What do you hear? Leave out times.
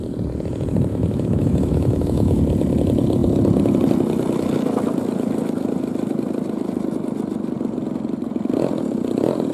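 Gasoline engine of a radio-controlled aerobatic model airplane running at low throttle.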